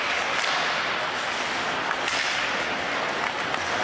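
Ice hockey play on the rink: a steady hiss of skates on ice and arena noise, with a few sharp cracks of sticks striking the puck.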